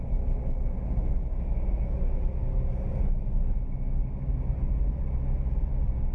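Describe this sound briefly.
Volkswagen Kombi's 1.4-litre four-cylinder engine running as the van drives, heard from inside the cabin.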